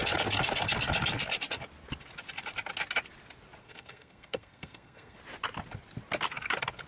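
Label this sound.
ratchet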